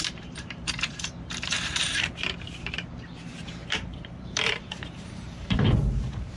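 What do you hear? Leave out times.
Irregular metallic clinks, clatter and knocks of tools being handled and set down on a steel breaker-panel cover, with a cordless angle grinder and its cutting disc being handled while the grinder is switched off.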